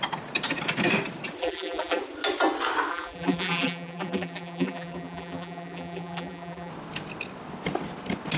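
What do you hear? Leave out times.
Irregular metallic clicks and clanks of hand tools and bolts as the lower bracket is fitted to the bottom of a Firestone air spring on a leaf-spring axle.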